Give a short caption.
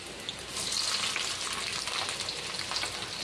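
Food sizzling in hot oil in a frying pan, with a metal spoon scraping and clicking against the pan as it is stirred. Before the sizzle there are only scattered knocks.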